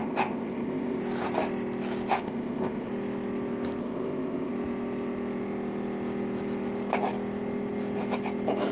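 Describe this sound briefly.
Kitchen knife cutting tomatoes on a wooden cutting board.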